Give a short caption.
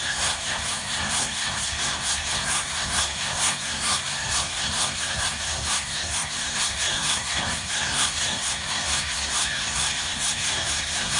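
ESEE-3 knife blade being polished on a wet Suehiro Debado water stone.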